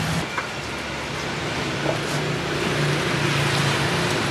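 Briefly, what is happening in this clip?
Steady street traffic noise.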